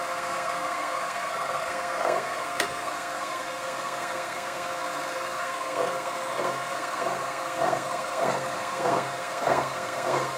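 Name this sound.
milling machine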